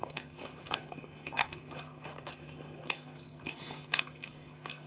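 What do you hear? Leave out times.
Two people biting into and chewing sandwiches close to the microphone: irregular wet mouth clicks and crunches of bread, a few sharper bites standing out.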